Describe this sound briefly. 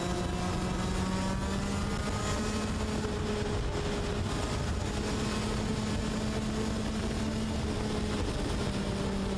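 Rotax 125 cc DD2 two-speed, two-stroke kart engine under way. Its pitch climbs as the throttle opens, eases off, and climbs and falls again, over a steady rush of noise.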